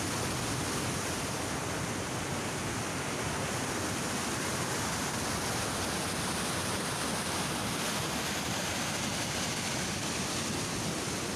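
Water pouring over a low weir and churning below it: a steady, even rushing noise.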